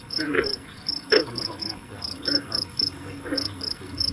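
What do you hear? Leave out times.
Field ambience.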